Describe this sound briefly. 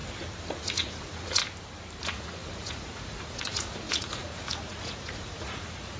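Bernese mountain dog puppy mouthing and nibbling at a littermate: faint, irregular wet clicks and smacks of its mouth and teeth.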